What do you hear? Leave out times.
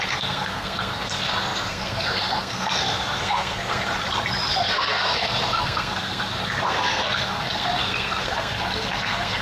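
Water trickling and gurgling over stones in a small stream, with irregular louder gurgles now and then. A faint low hum lies underneath.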